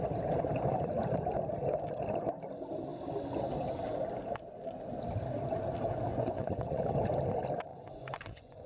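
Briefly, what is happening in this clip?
Scuba breathing heard underwater.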